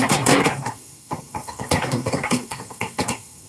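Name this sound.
computer clicks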